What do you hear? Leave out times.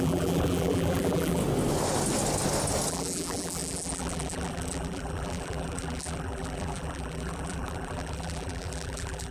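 Four-wheel drive towing an off-road camper trailer slowly over a rocky dirt track.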